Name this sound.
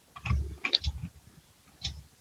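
computer mouse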